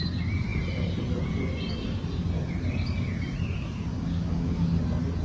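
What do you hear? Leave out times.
Small songbirds chirping repeatedly in short whistled notes, over a steady low background hum.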